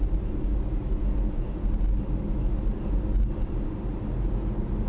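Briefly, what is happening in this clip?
Steady low rumble of a car driving along a road, heard from inside the cabin.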